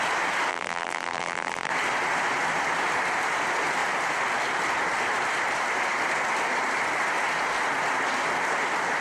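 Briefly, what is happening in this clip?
Audience applauding in a concert hall.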